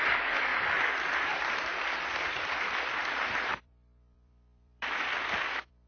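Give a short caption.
Audience applauding steadily.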